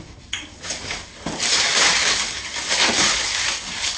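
Clear plastic bag crinkling and rustling as it is handled, an irregular crackle that is loudest from about one and a half seconds in.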